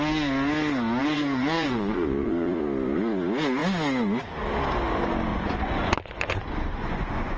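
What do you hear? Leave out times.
Dirt bike engine heard close up from the rider's helmet, revving up and down over and over as the throttle is worked.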